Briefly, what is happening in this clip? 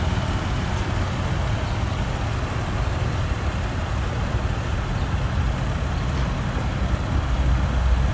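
Steady low rumble of motor-vehicle traffic.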